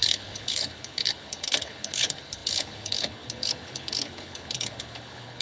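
Ratchet wrench clicking in quick, uneven runs as it is swung back and forth, running the front brake caliper bolts down snug.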